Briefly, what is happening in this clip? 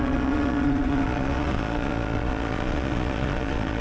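Yamaha YZF-R6's inline-four engine pulling hard at high revs under sustained acceleration, its pitch rising slowly and steadily, with heavy wind noise on the microphone.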